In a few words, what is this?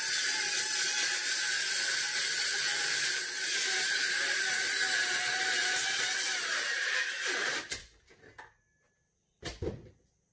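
circular saw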